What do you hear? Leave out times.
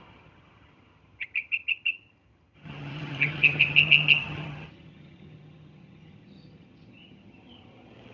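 Caged sooty-headed bulbul (kutilang) singing in about ten short bursts of rapid, high chattering notes with pauses between them.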